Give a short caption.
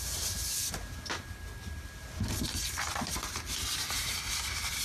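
A sheet of paper being folded by hand: soft rustling and sliding as fingers run along the folds and press the creases flat, with a sharp crackle of paper now and then.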